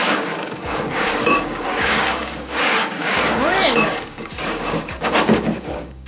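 Two upside-down plastic popcorn bowls being slid and shuffled around a wooden tabletop, giving a rasping scrape that swells about once a second as they are pushed back and forth. There are two sharp knocks, about one and a half and three and a half seconds in, and the scraping quietens near the end.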